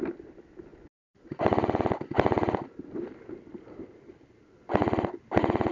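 Airsoft rifle firing four short full-auto bursts in two pairs, each burst a rapid even rattle of shots lasting about half a second.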